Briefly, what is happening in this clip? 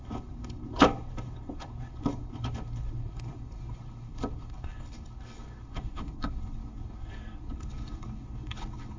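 Intermittent metallic clinks and knocks of hand tools, the engine hoist chain and a loosened motor mount being worked in a car's engine bay.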